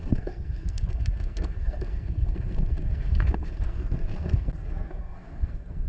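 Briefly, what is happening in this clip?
Mountain bike rolling along a rocky dirt singletrack, with wind buffeting the microphone and the bike rattling and knocking over stones now and then.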